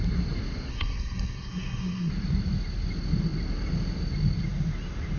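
Outdoor ambience of insects trilling steadily at a high pitch over a low background rumble, with one sharp click about half a second in.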